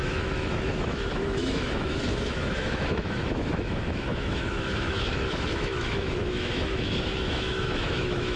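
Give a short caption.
2001 Kawasaki KX250 two-stroke dirt bike engine running under riding load, holding fairly steady revs with small rises and dips, with wind noise on the microphone.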